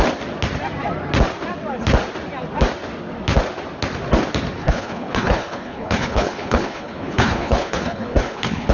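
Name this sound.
firecrackers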